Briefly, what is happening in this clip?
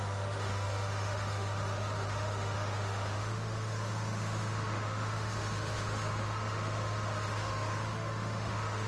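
Small crawler dozer's diesel engine running steadily as the machine pushes snow.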